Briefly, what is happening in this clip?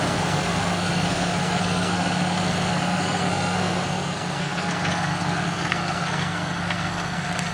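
John Deere 6920 tractor's six-cylinder diesel engine running steadily under load while pulling a power harrow through the soil.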